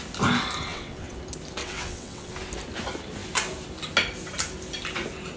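A metal fork clicking lightly against a ceramic plate now and then, a handful of short irregular clicks as a child eats.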